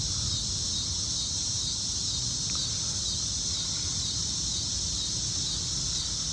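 Steady, high-pitched chorus of insects chirring without a break, over a low background rumble.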